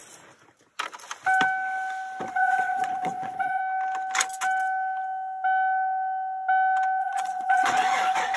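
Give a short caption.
Keys rattle in the ignition of a 1996 Ford F-150.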